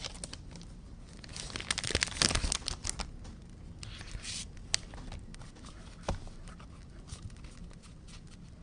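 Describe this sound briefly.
Hands tearing open and crinkling packaging in repeated bursts, with occasional small clicks.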